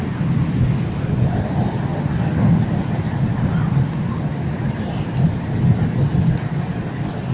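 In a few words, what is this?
train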